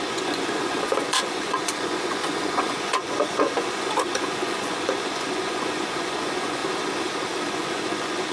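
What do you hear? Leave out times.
A steady machine hum, like a motor running, with scattered sharp clicks and ticks over it.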